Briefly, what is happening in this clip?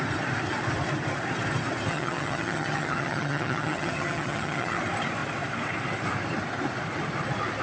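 Diesel-engine-driven corn sheller running steadily under load as corn is fed through it, giving a continuous dense mechanical noise while shelled cobs pour out of the chute.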